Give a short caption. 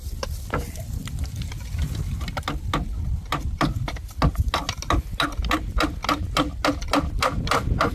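Hammer nailing wooden roof planks: a few scattered knocks.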